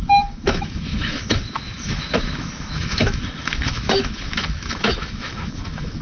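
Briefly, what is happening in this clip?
Digging with a small hand tool at the bottom of an earth pit.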